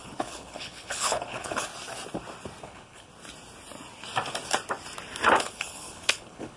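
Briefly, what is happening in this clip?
Pages of a paperback colouring book being turned one after another.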